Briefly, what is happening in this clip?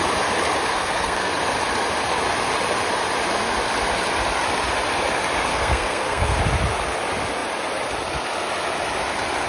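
A large shoal of farmed fish in a feeding frenzy, thrashing and splashing at the pond surface as feed is thrown in. It makes a dense, steady rush of splashing, like rushing water.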